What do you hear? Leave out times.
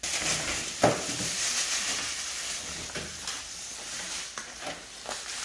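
A heap of medium shrimp being tipped out and spread across a metal table.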